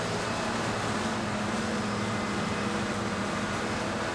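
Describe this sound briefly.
Heavy harvest machinery running steadily.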